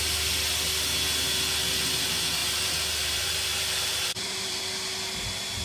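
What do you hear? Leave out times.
Vacuum cleaner running, a steady hissing whoosh with a faint high whine.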